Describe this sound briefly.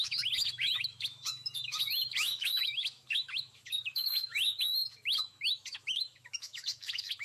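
Pied fantail (sikatan kipas) lure call: a busy, noisy chatter of quick, squeaky, downward-sweeping chirps in a near-continuous stream.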